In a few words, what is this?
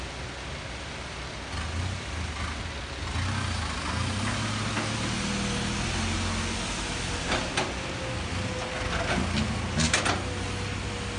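excavator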